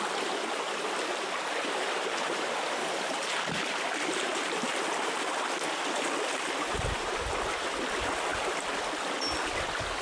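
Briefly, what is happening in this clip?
Shallow stream rushing and rippling over stones, a steady even wash of water.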